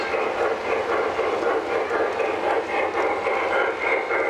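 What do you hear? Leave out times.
O gauge model steam locomotive running on three-rail track, with a steady rhythmic chuffing and wheel-on-rail rumble.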